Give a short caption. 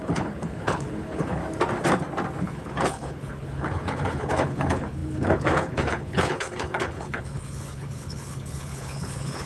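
Kobelco hydraulic excavator at work: its diesel engine runs steadily under load while the bucket and tracks clank and scrape repeatedly against rock and stones.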